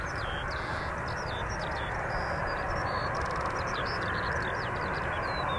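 Distant CFM56 jet engines of a Boeing 737 running at low thrust as the airliner rolls along the runway: a steady whooshing hum that grows slightly louder. Small birds chirp and twitter in high, quick notes all the while.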